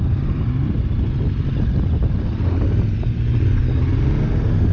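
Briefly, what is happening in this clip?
Motorcycle engine running on the road under a steady rush of noise.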